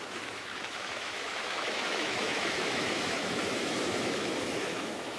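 Sea waves breaking on a beach: the wash of surf swells over about two seconds, holds, then fades away.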